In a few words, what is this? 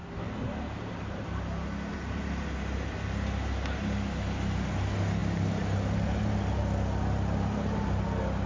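car engine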